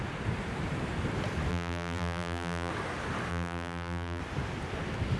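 Small waves breaking and washing in on a rocky shore, with wind buffeting the microphone in uneven low rumbles.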